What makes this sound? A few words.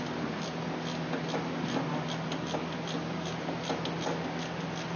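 ratchet wrench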